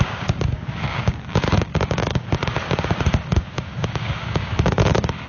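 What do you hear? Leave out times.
Fireworks display.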